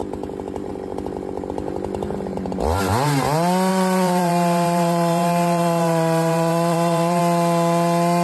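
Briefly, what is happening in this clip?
Husqvarna 395XP two-stroke chainsaw ripping a log in a Granberg Alaskan mill, running steadily at full throttle under load.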